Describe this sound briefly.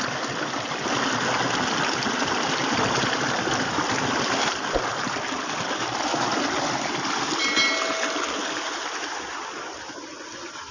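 Muddy, rain-swollen stream running fast over rocks, a steady loud rush of water.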